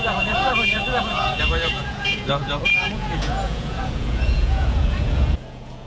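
People talking over a low rumble that builds in the second half, then the sound drops off abruptly shortly before the end.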